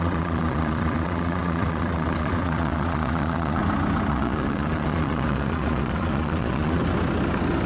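Mitsubishi Rosa minibus's 4M51 four-cylinder diesel engine idling steadily.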